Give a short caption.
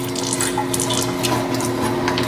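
Water-based flood coolant pouring steadily from a flexible coolant nozzle and splashing into the lathe's pan, over a steady low hum from the coolant pump.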